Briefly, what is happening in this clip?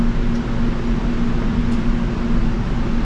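Steady fan-like mechanical hum with a low drone and a faint steady tone, heard inside a parked car's cabin.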